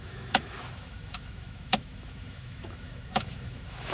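Five or so sharp clicks, roughly a second apart, as the buttons on a Bluetti AC50S portable power station are pressed to switch it on.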